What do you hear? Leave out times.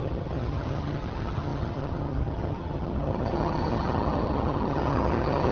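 Road traffic on a city street: cars and trucks passing one after another over a steady low rumble.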